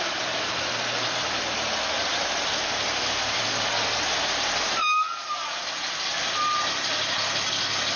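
Antique fire engine's engine running as it pulls slowly away, under heavy wind noise on the microphone. The sound drops out briefly about four and a half seconds in.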